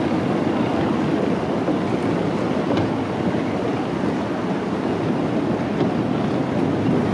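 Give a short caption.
Motorboats running along a canal: a steady wash of engine and churned-water noise, with a few faint clicks.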